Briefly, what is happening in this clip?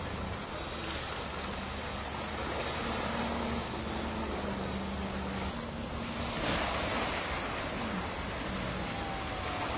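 Gibbs Aquada amphibious car running through the water: an engine drone that shifts a little in pitch, mixed with the rush of water.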